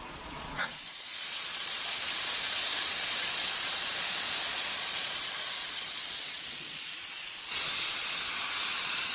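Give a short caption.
Saddle tank steam locomotive Victor hissing steadily as it stands.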